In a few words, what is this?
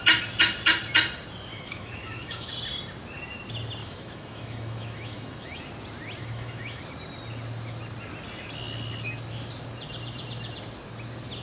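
guineafowl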